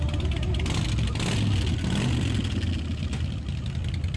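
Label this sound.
motorcycle exhaust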